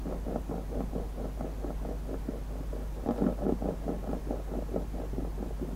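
A lens rocking on a hard surface, making a fast, uneven run of small clicking knocks, about five a second, that grows louder about three seconds in. A steady low hum runs underneath.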